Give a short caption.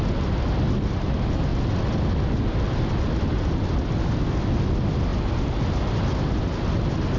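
Steady road noise of a car driving along: a low rumble of tyres and engine with a hiss of air over it.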